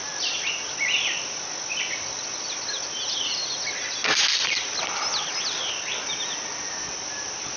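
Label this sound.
air rifle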